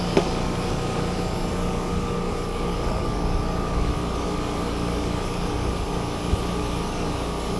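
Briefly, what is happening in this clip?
Trane 17 SEER two-stage outdoor air-conditioning unit running, its compressor and condenser fan giving a steady hum.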